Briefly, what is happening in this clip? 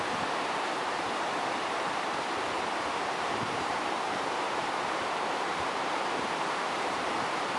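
Steady rush of the flooded Gallikos river: muddy floodwater streaming fast and tumbling over a low step.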